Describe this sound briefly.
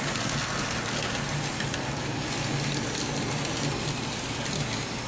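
N-scale model trams running on their track: small electric motors whirring and wheels rattling and clicking steadily over the rails, with a crackly edge.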